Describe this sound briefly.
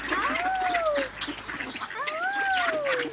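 A flock of mallards crowding close, quacking over one another in a continuous chatter.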